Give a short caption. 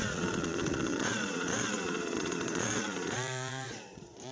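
Two-stroke engine of a large-scale gas RC buggy idling steadily.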